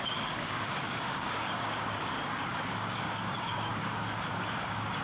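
Traxxas TRX-4 Sport RC crawler driving through a shallow, rocky creek: the steady hum of its electric motor and drivetrain under the rush of splashing, flowing water.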